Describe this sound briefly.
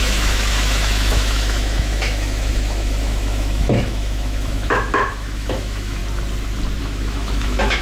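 Batter fritters sizzling in hot oil in a frying pan, the sizzle building and holding steady.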